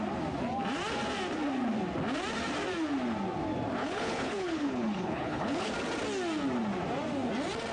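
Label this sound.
motorcycle engines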